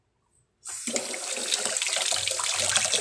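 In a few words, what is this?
water tap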